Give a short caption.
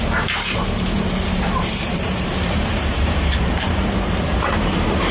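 Meat and pork skin sizzling over a charcoal grill, a steady hiss with a few short clicks of metal tongs on the grate.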